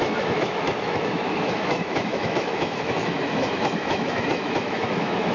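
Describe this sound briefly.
Express passenger coaches rolling past with wheels clattering over rail joints, behind twin WDM-3A ALCo diesel locomotives pulling away.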